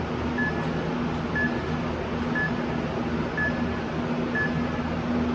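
Interval timer beeping once a second, six short high beeps counting down to the next work interval, over a steady low hum.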